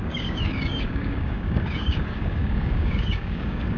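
Wind rumbling on the microphone, with short chirping bird calls three times.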